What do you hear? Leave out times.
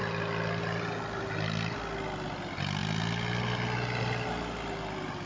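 Massey Ferguson 240 tractor's three-cylinder diesel engine running, heard close by.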